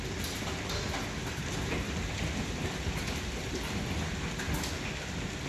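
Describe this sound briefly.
Hailstorm: hail and rain beating down in a steady dense roar.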